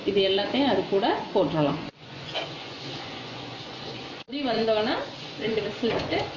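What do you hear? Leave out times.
A woman talking.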